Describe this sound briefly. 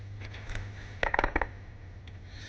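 Light clicks, taps and scrapes of kitchen utensils being handled at a counter.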